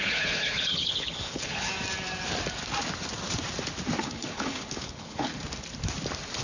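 Zwartbles rams bleating twice, each call about a second long and wavering, followed by scattered light knocks.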